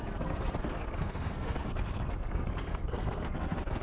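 Loud, steady wind buffeting the microphone, mixed with road noise from a car in motion.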